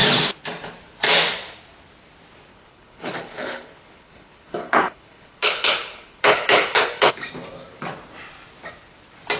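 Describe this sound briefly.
Metal hand tools clinking and knocking against motorcycle parts and a wooden workbench.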